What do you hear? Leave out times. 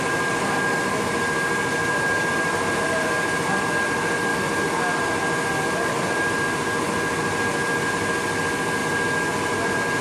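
Shrink-wrap tunnel machine running: its fan motors and conveyor give a steady whirring drone with a fixed high whine that does not change.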